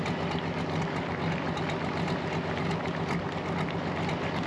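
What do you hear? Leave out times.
Diesel engine of a pro stock pulling tractor running steadily at low revs as the tractor rolls slowly along the track.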